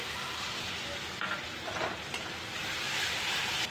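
Tomato purée sizzling in hot oil in a steel kadhai, stirred with a steel spatula. The sizzle cuts off suddenly near the end.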